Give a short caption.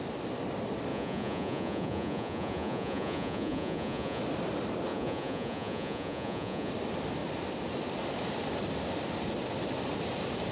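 Rough Black Sea surf breaking and washing over shoreline rocks.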